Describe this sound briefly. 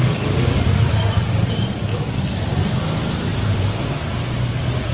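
Small motor scooter engine running at low speed, a steady low hum, over the general noise of the alley.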